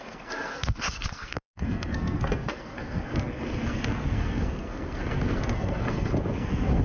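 Wind buffeting the microphone and tyres rumbling over a dirt singletrack as an electric mountain bike rides fast downhill, with scattered clicks and knocks from the bike over bumps. The sound cuts out for a moment about one and a half seconds in, then the rumble carries on at full speed.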